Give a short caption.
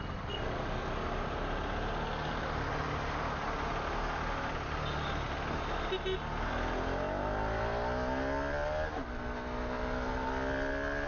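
Motorcycle engine heard from the rider's seat while riding, its note rising and falling several times as the bike accelerates and eases off, over a steady low rumble and road noise.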